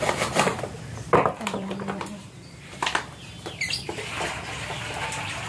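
Plastic bags rustling as packaging is handled, with a sharp knock about one and a half seconds in and another click later. A steady soft hiss follows in the second half.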